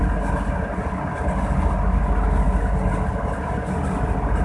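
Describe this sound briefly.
A steady low hum with a few faint steady tones, swelling and easing slowly, like a fan or motor running in the background.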